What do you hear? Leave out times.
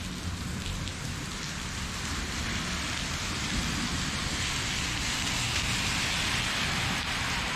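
Steady rain falling.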